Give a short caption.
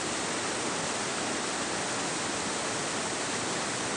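Steady rush of fast whitewater rapids, churning foaming water over rocks, an even unbroken noise.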